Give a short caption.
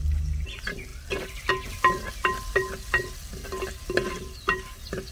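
Onion, green chili, pandan leaves and cinnamon frying in a clay pot, stirred with a ladle that clicks and knocks against the pot in two runs of rapid strokes.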